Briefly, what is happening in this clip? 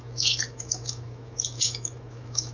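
Silicone spatula stirring sugar into mashed banana in a glass bowl: irregular soft crackling clicks and scrapes.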